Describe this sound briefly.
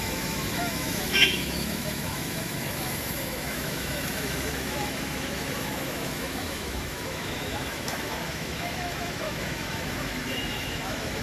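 Indistinct voices of people talking in the background over a steady low rumble.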